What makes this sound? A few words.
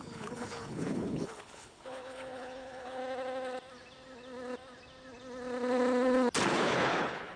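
wasp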